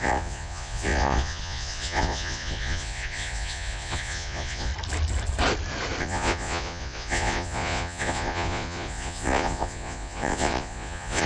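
Creek water trickling steadily, with scattered footsteps that come more often in the last few seconds.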